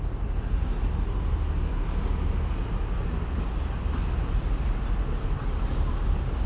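City street ambience: a steady wash of traffic noise with a strong low rumble.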